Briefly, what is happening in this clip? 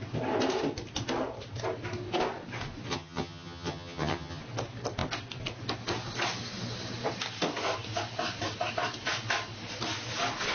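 Kitchen work clatter: frequent knocks and clinks of metal trays and utensils against a stainless-steel worktable, over a steady low hum.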